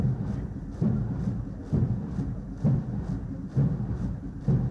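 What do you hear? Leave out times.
Military parade march.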